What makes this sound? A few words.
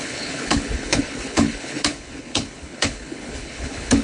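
knocks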